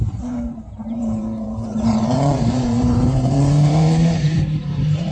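Engine of a VW Beetle autocross car running hard through the cones. Its pitch holds steady at first, then shifts and rises as it gets louder about two seconds in.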